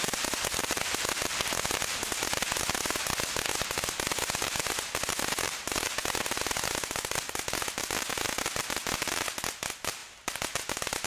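Titanium Thunder firework fountain spraying, with a dense, rapid crackle of bursting stars. There is a short lull about three-quarters of the way through, then the crackling picks up again.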